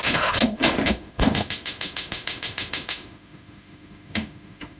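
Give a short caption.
A whisk beating milk in a metal saucepan.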